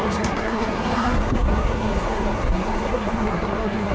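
Engwe Engine Pro e-bike riding along a tarmac path: steady rolling noise with a faint low hum. A low thump comes about one and a half seconds in, and a smaller one near three seconds.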